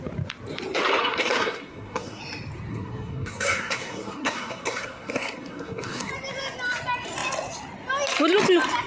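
A young child's voice calling and babbling on and off, with a louder call that bends up and down about a second before the end.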